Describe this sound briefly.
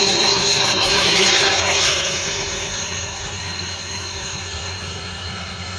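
DJI Mavic Pro quadcopter's propellers and motors whining in flight.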